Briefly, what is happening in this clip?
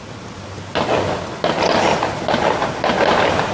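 Celebratory gunfire.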